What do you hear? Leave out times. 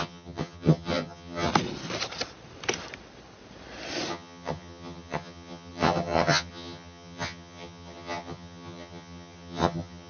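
Sheets of thick double-sided scrapbook cardstock being handled, rustling and scraping against one another and the table, with scattered sharp snaps and taps.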